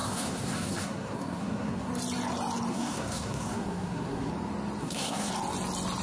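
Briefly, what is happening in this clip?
Milky teh tarik with Milo being 'pulled': poured back and forth between two glasses from a height.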